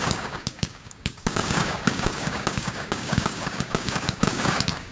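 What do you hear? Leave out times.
Fireworks display: many sharp bangs and pops from bursting aerial shells in dense, near-continuous volleys.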